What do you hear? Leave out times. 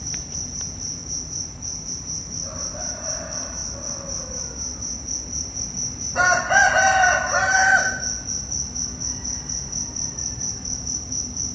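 A steady chorus of insects, shrilling in even pulses, with a few short animal calls over it.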